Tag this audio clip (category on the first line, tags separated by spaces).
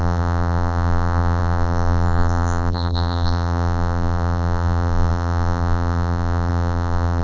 Soundscapes > Nature
raspberry-pi soundscape nature field-recording meadow alice-holt-forest natural-soundscape